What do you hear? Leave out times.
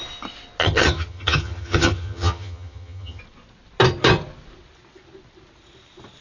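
Water poured into an aluminium kettle.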